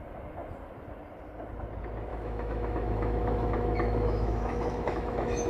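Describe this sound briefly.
A PolRegio EN57 electric multiple unit approaching.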